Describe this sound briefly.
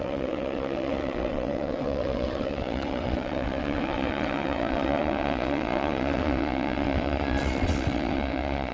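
LNER passenger train running along the main line through the station.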